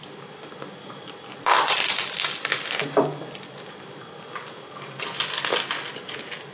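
Crusty baguette sandwich crunching as it is bitten into: a loud crackle of crust about one and a half seconds in, followed by quieter crackles while it is chewed.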